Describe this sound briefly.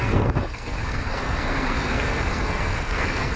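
Wind rushing over the microphone of a GoPro on a mountain bike running down a dirt bike-park trail, mixed with tyre roar and frequent short knocks and rattles as the bike hits bumps.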